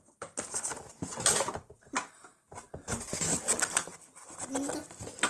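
Plastic parts of a toy slime-making kit clicking and rustling as they are handled and set down. A short child's vocal sound comes near the end.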